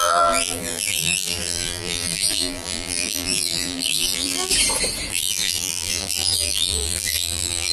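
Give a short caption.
Birds chirping constantly, with wings flapping. Three louder bursts stand out.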